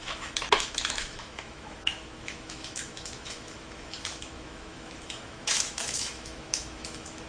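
Crinkling and clicking of a small plastic-wrapped KitKat as it is taken from its cardboard box and its wrapper torn open, with a louder rustling tear about five and a half seconds in.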